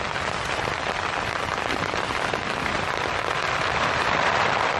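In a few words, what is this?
rain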